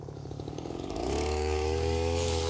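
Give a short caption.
STIHL FR3001 backpack brushcutter's two-stroke engine idling with a pulsing beat.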